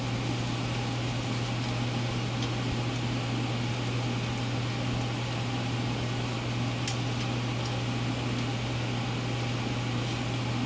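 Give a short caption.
Rottweiler puppies' paws rustling and crinkling through shredded newspaper bedding over a steady low hum.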